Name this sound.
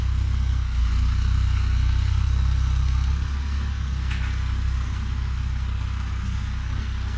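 telehandler engine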